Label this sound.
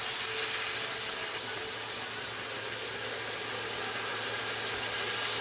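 combine harvester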